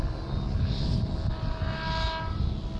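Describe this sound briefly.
ALZRC N-Fury T7 RC helicopter in flight, its brushless electric motor and rotor giving a whine that rises and falls in pitch as it manoeuvres, over a low rumble of wind on the microphone.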